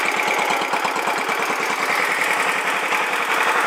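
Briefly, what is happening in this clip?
Wheel Horse 701 garden tractor's freshly swapped-in Kohler K181 single-cylinder engine running steadily as the tractor is ridden, with rapid, even firing pulses.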